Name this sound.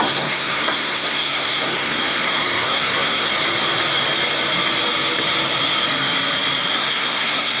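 band saw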